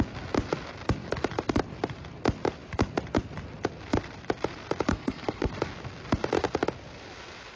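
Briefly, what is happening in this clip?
Fireworks display.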